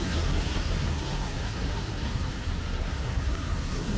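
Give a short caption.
Steady rain hiss on a wet city street, over the low rumble of motor traffic running nearby.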